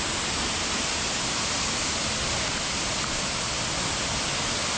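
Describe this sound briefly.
A waterfall plunging into its rock pool: a steady, even rush of falling water.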